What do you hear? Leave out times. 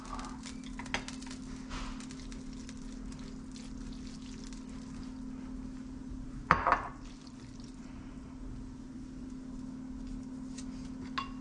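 Cooking utensils clinking and knocking against cookware while food is stirred and handled.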